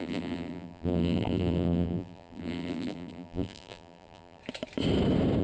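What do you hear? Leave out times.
A man breathing heavily close to the microphone.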